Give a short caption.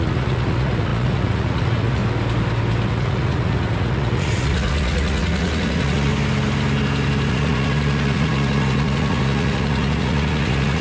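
Frick circular sawmill running, its big blade spinning with a steady mechanical hum.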